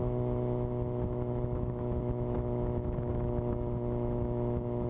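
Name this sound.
motorcycle engine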